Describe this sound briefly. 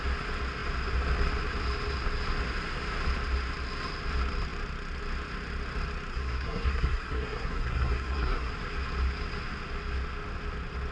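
Motorcycle engine running at steady cruising speed over a gravel forest road, mixed with wind buffeting on a helmet-mounted camera.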